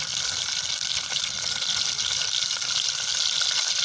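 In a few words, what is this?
frying fish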